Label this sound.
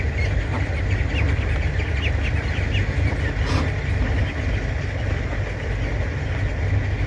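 duck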